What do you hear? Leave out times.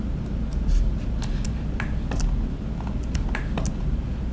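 A dozen or so short, sharp clicks at irregular intervals from a computer mouse and keyboard, over a steady low hum.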